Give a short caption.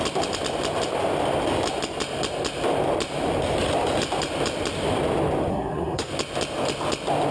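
Paintball markers firing in an underground cave.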